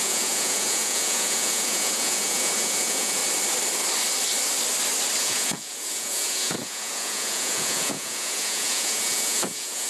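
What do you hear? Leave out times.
High-pressure dog blower dryer running, a loud steady rush of air driven through a husky's thick coat to force the undercoat out.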